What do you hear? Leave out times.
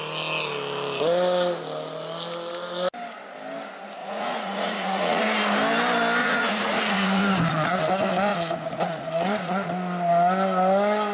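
Rally cars passing one after another at speed on a snowy stage, engines revving high and dropping through gear changes, with hissing noise from the tyres on the snow.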